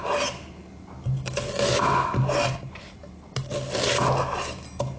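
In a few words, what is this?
frying food, knife chopping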